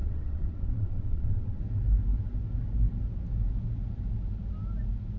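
Car driving along a paved road: a steady low rumble of tyre, road and engine noise.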